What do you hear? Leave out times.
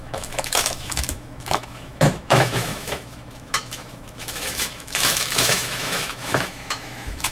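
Foil-wrapped trading card pack crinkling and tearing as it is handled and pulled open, in irregular rustles.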